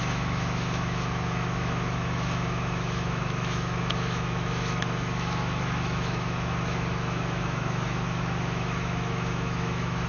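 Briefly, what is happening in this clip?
Steady low machine hum holding several even tones, unchanging throughout.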